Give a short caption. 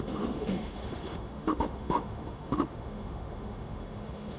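A spatula swirling through thick cake batter in a round metal cake pan: soft, faint strokes.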